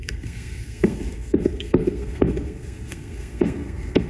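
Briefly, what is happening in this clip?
Plastic PPF squeegee working wet protection film down onto a car's side mirror.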